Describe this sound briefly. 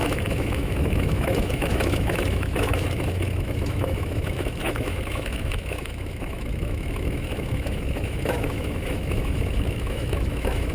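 Mountain bike riding down a rocky trail: a steady low rumble of wind on the microphone and tyres on stone.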